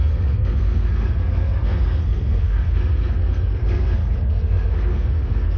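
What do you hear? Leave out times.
Steady low rumble with faint voices in the background while the slingshot ride's capsule sits waiting.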